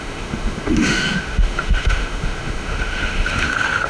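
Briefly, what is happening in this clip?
Water sloshing and lapping around a camera held at the surface, with a few sharp splashes and knocks as a swimmer in a wetsuit climbs out onto a floating pontoon.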